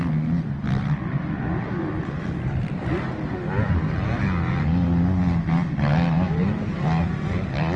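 Motocross bikes riding the track, their engine pitch rising and falling over and over as the riders work the throttle.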